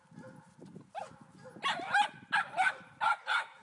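Two small hunting dogs barking up a tree trunk at something in the tree: a quick run of about six sharp barks, starting about two seconds in.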